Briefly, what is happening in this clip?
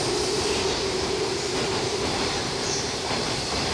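JR 185 series electric train pulling out and passing close by: a steady rumble of wheels on rail with clicking over the rail joints, and a low hum that rises slightly in pitch as it gathers speed.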